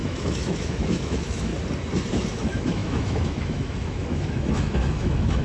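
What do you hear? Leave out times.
Freight train of container wagons rolling through the station, a steady low rumble with scattered clicks of wheels over rail joints.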